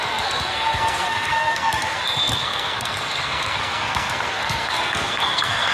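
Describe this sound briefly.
Busy volleyball tournament hall: a din of many voices, with volleyballs being struck and bouncing on the courts and several short whistle blasts.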